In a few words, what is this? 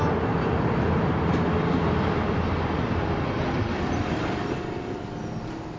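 train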